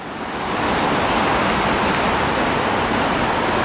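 A steady rushing hiss of noise, swelling in over the first second and then holding at an even level.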